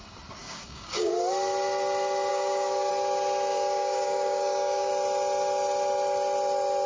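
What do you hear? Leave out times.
A steam locomotive hissing steadily.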